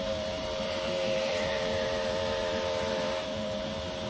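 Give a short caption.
Sheet-steel bending machine running with a steady motor hum.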